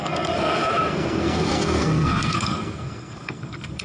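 A motor vehicle passing by, its sound swelling over the first second and fading away by about three seconds in. A few light metallic clicks come near the end as the gearbox gears are handled.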